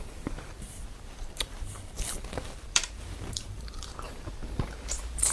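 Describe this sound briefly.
A man chewing and biting mouthfuls of pork and rice.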